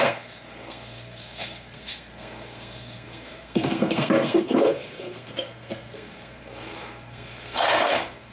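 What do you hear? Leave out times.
Handling noises from a can of PVC pipe cement and its dauber.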